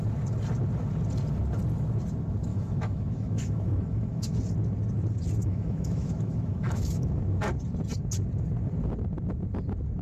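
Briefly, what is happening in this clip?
Loud, steady low rumble of a passenger ferry under way: engine drone mixed with wind buffeting the microphone on the open deck.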